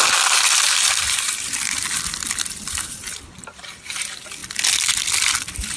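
Brittle rolled soap curls and soap strips crushed and crumbled by hand, crunching and crackling. It starts suddenly and is loudest at first, fades, then swells again about five seconds in.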